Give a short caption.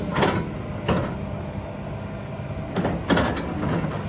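Diesel engine of a Sany SY265C excavator (Cummins QSB6.7) running steadily at idle, with a few short sharp sounds over it.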